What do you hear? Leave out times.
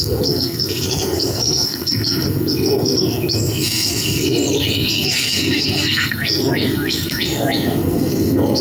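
Several songbirds chirping and singing almost continuously, with quick repeated chirps and trills, over a steady low rumble.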